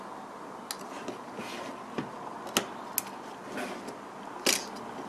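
Sharp little plastic clicks and snaps as a phone's motherboard is prised by fingers out of its plastic midframe, with brief rubbing between them. The two loudest snaps come about halfway through and near three-quarters of the way.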